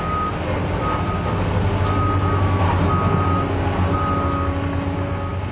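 A heavy vehicle's reversing alarm beeping about once a second over a low engine rumble.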